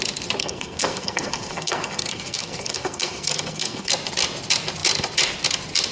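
Snap-on ratchet with a 12 mm socket clicking steadily, about three clicks a second, as a bolt is undone from a Yamaha Ténéré 700's footpeg bracket.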